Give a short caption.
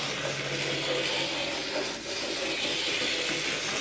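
Dapol N gauge Schools class model locomotive running along the track under DCC control.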